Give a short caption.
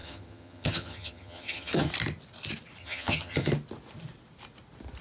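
Hands handling satin ribbon and its spool on a cutting mat.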